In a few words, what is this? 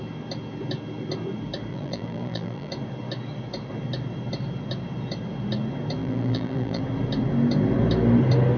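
car indicator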